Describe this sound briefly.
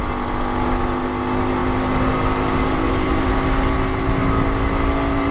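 Rajdoot 175's single-cylinder two-stroke engine running at a steady cruising speed, with wind rumbling on the microphone.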